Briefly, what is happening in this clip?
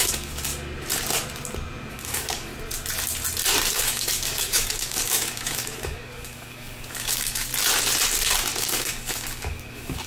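Shiny trading-card pack wrappers crinkling and tearing in irregular bursts as 2021 Topps Stadium Club baseball packs are ripped open by hand.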